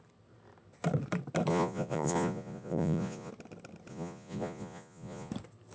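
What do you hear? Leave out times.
Cloth rustling and being handled, with irregular bursts of scraping and a few sharp knocks close to the microphone.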